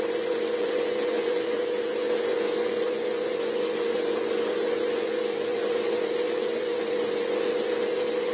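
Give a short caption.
JetCat PTH-2 turboshaft turbine and rotor of a radio-controlled Vario Alouette II scale helicopter running steadily in flight: a few steady held tones over an even rushing hiss, heard from a camera mounted on the airframe.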